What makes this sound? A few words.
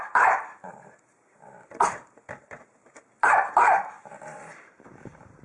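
dog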